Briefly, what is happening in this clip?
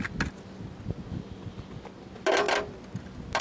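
Metal hand tools (a ratchet and sockets) clinking and clanking against the baler's steel frame.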